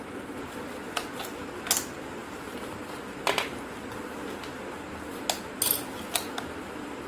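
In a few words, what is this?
film camera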